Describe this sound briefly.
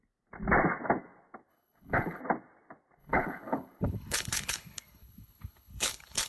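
Suppressed 9mm CZ Scorpion carbine firing single shots, pairs and quick strings.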